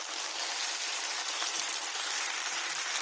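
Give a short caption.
Noodles, cabbage, meatballs and sausage frying with a steady sizzle in a coated frying pan while being stirred and tossed with a wooden spatula, with a few soft knocks of the spatula against the pan.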